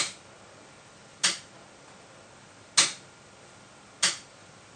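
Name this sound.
clicks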